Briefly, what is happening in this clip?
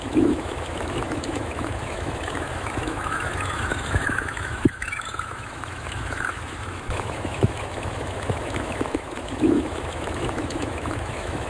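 Stream of water running and babbling with a steady rush.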